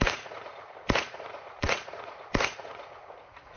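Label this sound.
pistol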